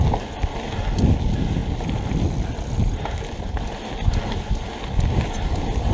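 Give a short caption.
Mountain bike riding fast down a gravel single-track trail: tyres rolling, the bike rattling with short clicks over bumps, and wind buffeting the camera microphone.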